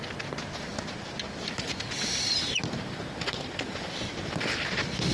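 Soccer ball being kicked and passed on an artificial-turf pitch: an irregular run of sharp thuds, the loudest two close together about two and a half seconds in.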